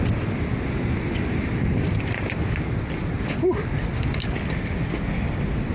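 Steady roar of ocean surf from big waves, with scattered crunching footsteps on beach pebbles.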